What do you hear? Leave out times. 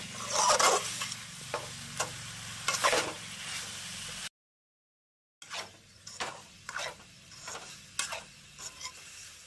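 A metal ladle stirs and scrapes diced pumpkin around a steel kadai in quick, repeated strokes while the spiced pumpkin sizzles.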